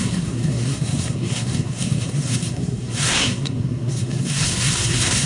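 Paper bag rustling and crinkling faintly as a dog noses into it, with one louder crinkle about three seconds in, over a low steady hum.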